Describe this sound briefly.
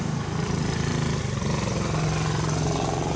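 A motor engine running steadily, its low hum shifting slightly in pitch.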